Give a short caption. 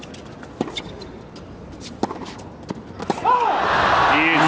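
A long tennis rally on a hard court.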